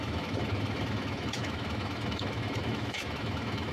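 Isuzu 4HL1 four-cylinder diesel engine idling steadily, heard from inside the truck's cab. Two sharp clicks come about one and a half seconds in and about three seconds in, the second louder.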